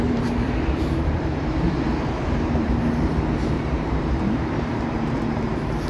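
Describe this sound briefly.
Steady road traffic rumble.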